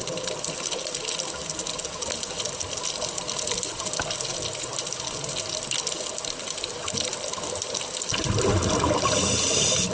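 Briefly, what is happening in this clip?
Scuba diver breathing underwater through a regulator.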